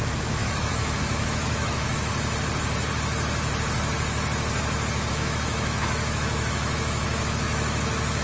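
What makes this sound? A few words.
hydraulic baler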